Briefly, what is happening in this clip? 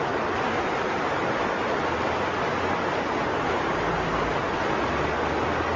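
Mountain river rushing through whitewater rapids: a steady, dense rush of water with no let-up.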